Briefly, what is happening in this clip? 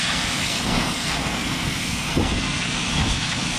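Pressure washer running steadily, its water jet hissing against rusty sheet-steel tractor battery-box parts to blast off loosened rust and paint, with a low motor drone underneath and a few brief knocks.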